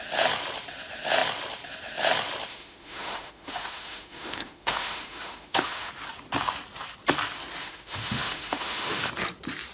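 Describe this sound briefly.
Hands kneading and pressing slime: a dense run of crackling, crinkling clicks.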